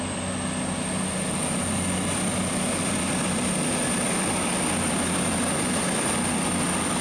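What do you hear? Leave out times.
Class 55 Deltic diesel locomotive sounding its horn in two blasts.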